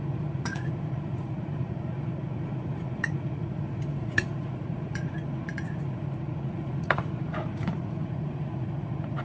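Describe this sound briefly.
A kitchen knife clicking and knocking against a plastic food container and a ceramic plate while slicing salt-cured salmon, in scattered sharp clicks over a steady low hum.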